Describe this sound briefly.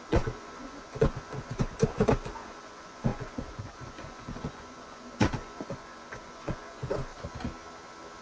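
Computer keyboard keys clicking in irregular bursts with short pauses as code is typed, over a faint steady electrical hum.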